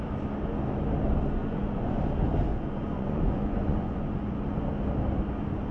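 Shanghai Metro 07A02-type electric train heard from on board while standing still: a steady low rumble from its running equipment, with a steady hum that fades out near the end. A short high tone begins just before the end.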